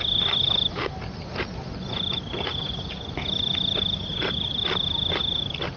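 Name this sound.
crickets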